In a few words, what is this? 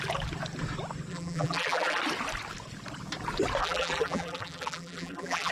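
wading water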